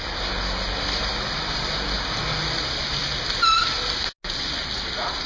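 Steady hubbub of a busy station concourse, with faint indistinct voices. About halfway through comes one short high squeak, and soon after, the sound drops out for a moment.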